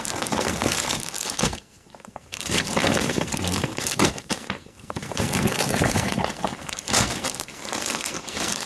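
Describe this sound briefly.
Thin plastic shopping bag and plastic-wrapped clothing packs crinkling as the packs are pulled out and set down, in uneven bursts with a couple of short pauses and a few sharp crackles.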